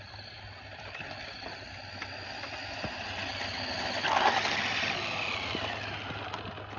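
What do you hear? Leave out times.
Radio-controlled toy car's motor and gears whining as it is driven, rising and falling with the throttle and dropping out briefly a few times.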